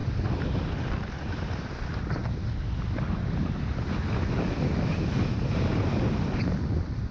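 Wind rushing over the microphone of a camera carried by a downhill skier, a steady low rumble, with the hiss of skis sliding on groomed snow underneath.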